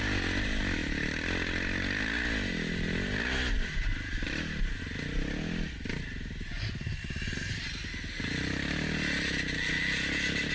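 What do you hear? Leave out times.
Enduro dirt bike engine revving up and down over and over as the bike is ridden along a rutted snowy trail, with scattered sharp knocks and clatter as it goes over bumps.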